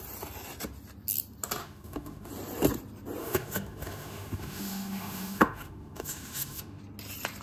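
Cardboard shipping box being handled and opened by hand: scrapes and rustles of cardboard and packing tape, broken by a few sharp knocks and clicks.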